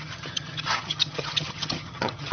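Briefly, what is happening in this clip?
Snap-off utility knife trimming window film along the edge of a window frame.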